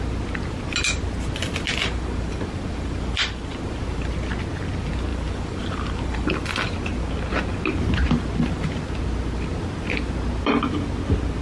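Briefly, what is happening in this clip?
Close-up eating sounds: biting and chewing a lettuce wrap of spicy stir-fried baby octopus. It comes as a scatter of short, crisp crunches and clicks.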